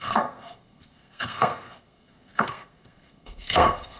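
Kitchen knife slicing bell peppers on a round wooden cutting board: four unhurried cuts, about a second apart, each ending sharply on the board.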